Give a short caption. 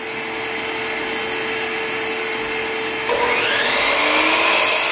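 A DeWalt miter saw makes three crosscuts through wooden tongue-and-groove boards. Each time the motor spins up, the blade cuts and the motor winds down. A shop vacuum hums steadily throughout, and there are sharp knocks between the cuts.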